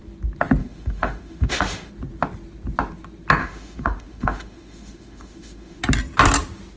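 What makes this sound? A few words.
fork and bowl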